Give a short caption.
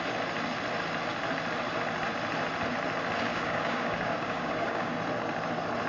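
A tractor engine running steadily while a low-pressure pick-up hay baler works behind it, growing gradually louder.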